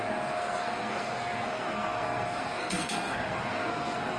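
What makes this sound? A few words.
display machine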